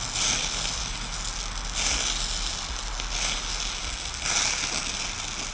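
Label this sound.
torch flame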